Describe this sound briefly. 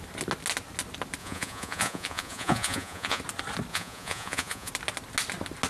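Wood fire crackling faintly, with scattered sharp pops.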